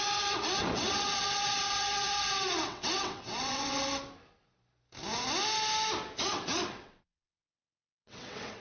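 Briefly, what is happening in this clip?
Micro RC car's small electric motor and gear drivetrain spun up in short throttle bursts, a whining buzz that rises, holds and falls back each time. About eight bursts.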